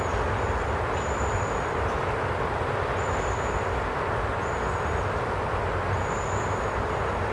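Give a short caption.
Steady wind rushing through forest trees.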